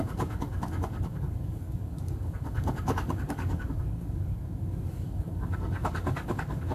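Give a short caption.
A coin scratching the coating off a paper scratch-off lottery ticket, in repeated bursts of quick strokes with short pauses between them.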